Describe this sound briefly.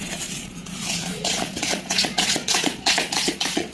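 Metal spoon beating ghee, milk and sugar in a stainless steel bowl, clinking rapidly and steadily against the bowl as the mix is whipped into a cream.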